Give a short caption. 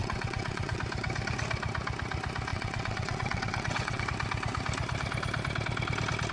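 Two-wheeled hand tractor's Dongfeng single-cylinder diesel engine running steadily with rapid, even firing beats.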